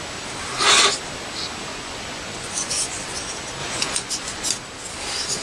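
Handling noise of open folding knives turned and moved in the hands: a brief rubbing rustle about a second in, then a few light clicks between four and five seconds in.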